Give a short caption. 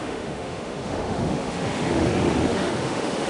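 Ocean surf.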